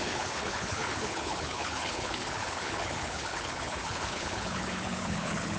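Small waterfalls spilling off rocks into a fishing pond, a steady splashing rush of water. A steady low hum joins in about four and a half seconds in.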